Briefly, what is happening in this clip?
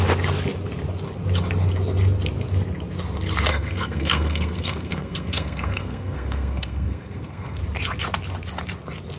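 A small dog chewing and crunching pieces of winter radish.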